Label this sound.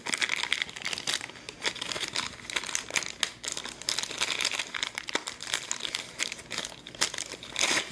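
plastic bag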